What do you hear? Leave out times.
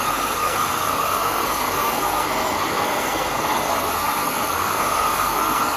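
Handheld hair dryer running steadily, blowing hot air onto the iced-up evaporator coil of a split-type air conditioner to melt the ice.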